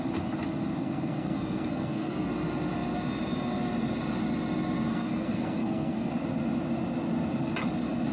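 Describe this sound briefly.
JCB 3DX backhoe loader's diesel engine running steadily under digging load.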